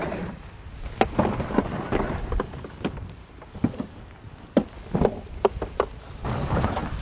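Rain falling, with scattered sharp taps and knocks over a low rumble of wind.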